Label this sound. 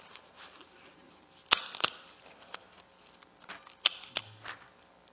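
altar handling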